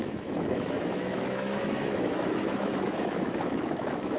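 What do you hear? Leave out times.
Turbocharged engine of a Polaris RZR Turbo S side-by-side under hard acceleration on a dirt track.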